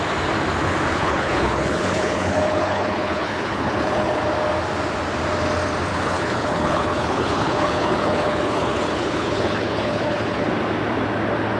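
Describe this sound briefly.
Boeing 747-8 Freighter's four GEnx-2B turbofan engines at takeoff thrust: a loud, steady jet rush through the takeoff roll and climb-out.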